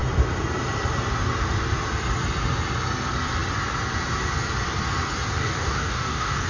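Steady jet aircraft noise on an airport ramp: an even hiss over a low rumble, with a faint steady high whine.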